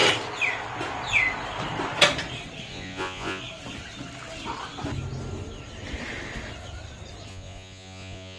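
Birds calling: several short, quick falling calls in the first two seconds, with a sharp knock a little after two seconds, then fainter background with scattered calls.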